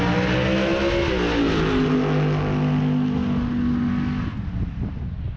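Vehicle engine running with a steady pitched hum. Its pitch climbs slightly, drops about one and a half seconds in and holds, then cuts away about four and a half seconds in, leaving wind buffeting the microphone.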